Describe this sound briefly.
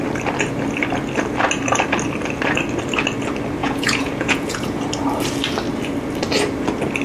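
Close-miked eating sounds: biting and chewing thin-crust pizza.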